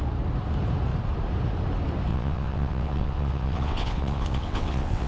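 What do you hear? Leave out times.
Wind buffeting the microphone of a camera on a moving bicycle: a loud, steady low rumble.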